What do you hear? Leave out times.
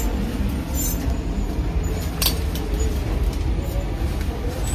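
Steady low rumble of a large store's background hum with faint distant voices, and a few light clicks and clinks as hanging bags are handled on metal display hooks.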